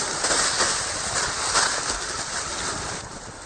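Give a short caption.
Plastic bag crinkling in quick, irregular pulses as food is shaken out of it into a frying pan over a wood fire.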